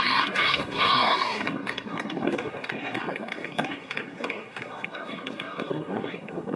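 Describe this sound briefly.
Shouting on a soccer field.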